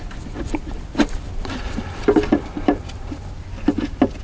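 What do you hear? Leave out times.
Valve cover being refitted on a Doosan D34 diesel engine: irregular, scattered clicks, taps and light rattles of the cover and parts being handled and set in place.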